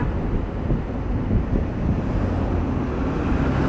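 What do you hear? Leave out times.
Hero Hunk motorcycle's 150 cc single-cylinder engine running steadily under way, with road rumble.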